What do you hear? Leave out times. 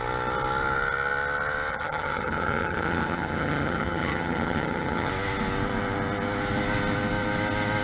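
YD100 two-stroke motorized-bicycle engine, built with a window piston, running steadily.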